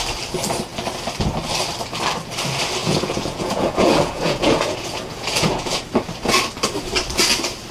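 Plastic bag crinkling and cardboard rubbing as a car battery in its bag is lifted out of its box and handled: irregular rustles throughout, with a louder knock about three and a half seconds in.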